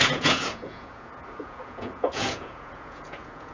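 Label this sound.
cordless drill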